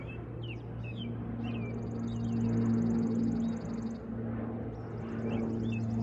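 Cessna 208B Caravan's turboprop passing overhead at altitude, a steady distant propeller drone. Birds chirp over it, with a rapid high trill that breaks off about four seconds in and soon resumes.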